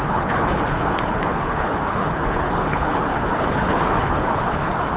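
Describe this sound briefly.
Steady rushing noise of strong hurricane wind.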